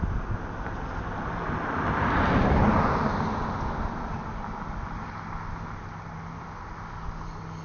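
A vehicle passing by: a broad rushing noise that builds to its loudest about three seconds in and then fades away, over a low steady hum.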